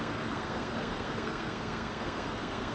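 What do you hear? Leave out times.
Bixler 2 RC plane in flight, heard from its onboard camera: heavy wind rush over the microphone with the steady hum of the Turnigy D2826 1400kv brushless motor and 8x5 pusher propeller.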